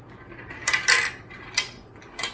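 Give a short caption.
Marbles rolling and clicking along a plastic marble-run track and dropping into a small metal bowl. A string of separate clicks and clinks.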